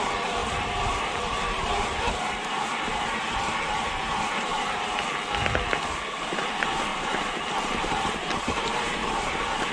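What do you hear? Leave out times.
Mountain bike riding uphill on a gravel track: steady tyre noise on the loose gravel with a faint steady hum under it, and a few light clicks.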